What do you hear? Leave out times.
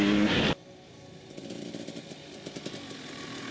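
Dirt bike engine heard close up from the bike, its pitch rising and falling as the rider works the throttle along the trail.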